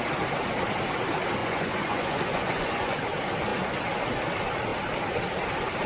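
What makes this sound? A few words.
stream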